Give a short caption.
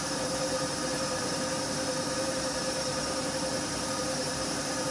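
Siemens 6127 front-loading washing machine in its final spin at steady high speed: a constant motor and drum whine over the rushing of the spinning drum. Since being moved the machine is no longer fully stable and shakes somewhat on this spin.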